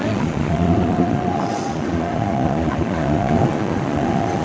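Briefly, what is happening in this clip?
Diesel semi-trucks hauling shipping containers running and moving past close by.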